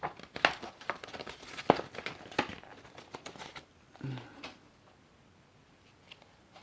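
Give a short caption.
Paper rustling and crinkling as a paperback manga volume is handled, its paper slip fitted back on and its pages flipped.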